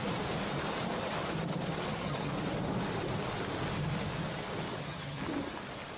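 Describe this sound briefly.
Thunderstorm: steady rain with several rolls of thunder.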